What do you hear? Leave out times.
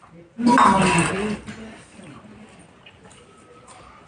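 Slurping sips from folded leaf cups, with small clinks of steel tumblers, in scattered short bursts.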